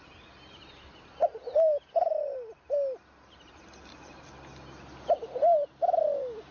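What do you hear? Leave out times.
Spotted dove cooing.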